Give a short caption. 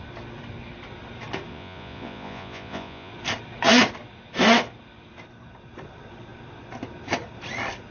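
Scattered metal clanks, knocks and rattles from an air-conditioner condenser's sheet-metal cabinet being dismantled by hand, its screws and panels coming off.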